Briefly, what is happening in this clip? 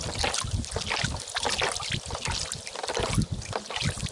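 Double-bladed kayak paddle dipping into calm river water, with drips and small splashes off the blades.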